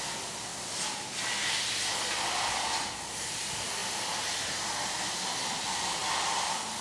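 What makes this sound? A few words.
hiss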